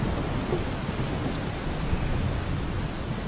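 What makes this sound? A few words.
thunderstorm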